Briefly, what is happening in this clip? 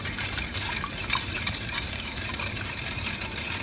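A wire whisk stirring orange juice and sugar syrup in a stainless steel pot, with many small ticks and scrapes against the metal. Beneath it runs a steady hiss as the syrup heats toward a boil.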